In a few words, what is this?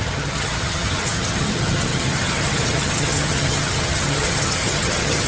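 rain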